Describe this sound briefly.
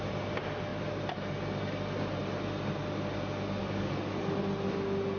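Single-colour PVC shoe sole injection moulding machine running: a steady mechanical hum and factory noise.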